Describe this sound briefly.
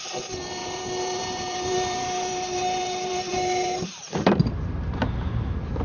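Cordless angle grinder with a cutoff wheel cutting threaded rod.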